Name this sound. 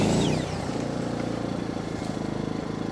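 chainsaw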